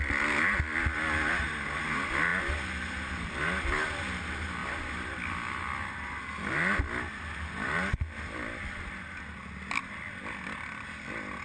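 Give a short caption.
Honda motocross bike engine revving up and down again and again as it is ridden hard around a dirt track, heard close from a helmet camera, with a few sharp knocks from the bumps.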